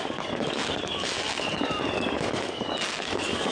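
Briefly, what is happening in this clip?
New Year's fireworks going off close by and all around: a steady run of sharp bangs and crackling bursts at uneven intervals, with high whistles that slowly fall in pitch.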